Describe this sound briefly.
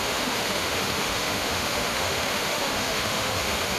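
Small waterfall pouring over stone ledges into a pool: steady rushing, splashing water.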